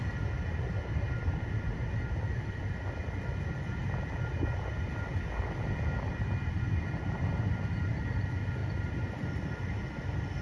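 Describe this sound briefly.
Grade crossing signal bell ringing steadily as a light rail trolley approaches.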